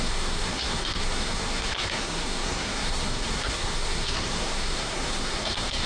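Computer keyboard being typed on: irregular keystroke clicks, a few at a time with short pauses between them, and a quick run of keys near the end.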